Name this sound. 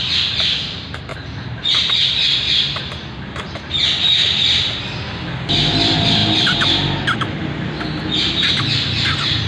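bird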